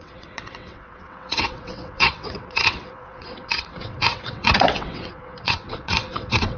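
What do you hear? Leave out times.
Metal snips cutting the gold-plated edge-connector fingers off RAM sticks: irregular snips and crunches as the blades bite through the circuit boards.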